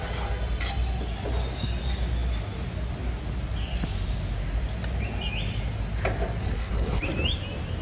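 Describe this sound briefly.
Birds chirping faintly in the background.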